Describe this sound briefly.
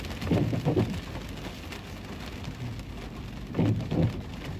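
Rain pattering steadily on a car's windshield and roof, heard from inside the cabin.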